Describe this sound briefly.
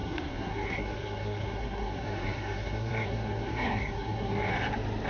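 Jeep Wrangler TJ's engine running steadily at low revs as it crawls down rock ledges.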